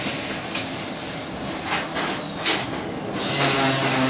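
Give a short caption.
Workshop din with repeated sharp metal clanks and knocks as sheet-steel panels are handled.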